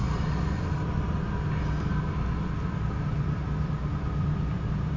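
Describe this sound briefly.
Steady low hum of a vehicle's engine idling, heard from inside the cabin.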